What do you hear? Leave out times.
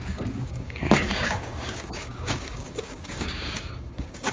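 Cardboard box flaps being pulled open by hand, packing tape tearing free and the cardboard rustling and scraping in irregular bursts.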